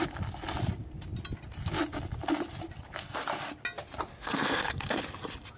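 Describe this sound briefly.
Steel bar jabbing and scraping into broken concrete, knocking and crunching loose rubble with irregular strikes.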